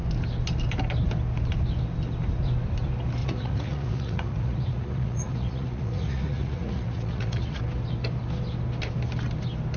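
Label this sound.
electric drill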